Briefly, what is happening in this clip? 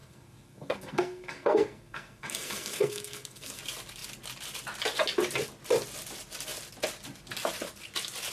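Clear plastic packaging wrap crinkling and rustling as a new Bomann yogurt maker is unwrapped.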